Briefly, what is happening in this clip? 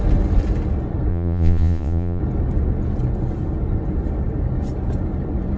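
Car driving on city streets: a steady low rumble of engine and tyre noise.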